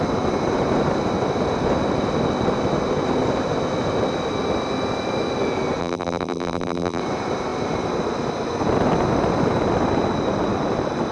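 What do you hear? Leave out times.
Motorcycle on the move on a wet road.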